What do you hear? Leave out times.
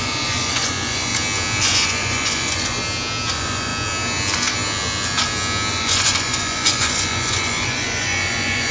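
Braun MGK3220 all-in-one trimmer running with its nose-trimmer head: a steady electric buzz with scattered short crackles as it works inside the nostrils.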